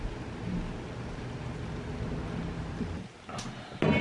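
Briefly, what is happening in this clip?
Kitchen cooking sounds around stainless steel pots: clusters of sharp metal clinks and clatters of utensils against the pots, and broth being ladled and poured.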